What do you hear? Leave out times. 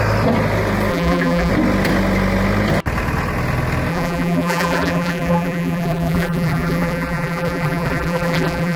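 Diesel engine of a backhoe loader running steadily, with a few short knocks and clatters from the demolition work.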